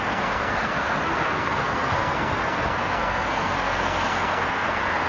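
Steady roar of multi-lane road traffic: the hiss of many cars' tyres and engines blended together. It cuts off abruptly near the end.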